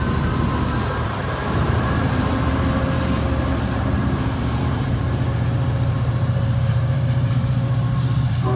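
Amtrak diesel-electric locomotive's engine running close by, a loud steady low hum that grows louder about one and a half seconds in. A faint chord of steady tones comes in near the end.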